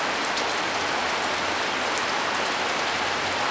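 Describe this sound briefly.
Hard rain falling steadily, with scattered sharp ticks of drops striking nearby.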